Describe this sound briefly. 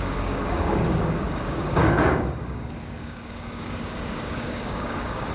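Lonking CDM6225 excavator's diesel engine running as the machine crawls off a lowbed trailer.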